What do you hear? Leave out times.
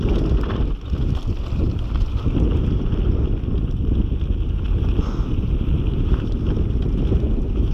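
Wind buffeting the microphone over the rumble of a downhill mountain bike's tyres on a loose dirt and gravel trail at speed, with a constant patter of small knocks and rattles from the bike.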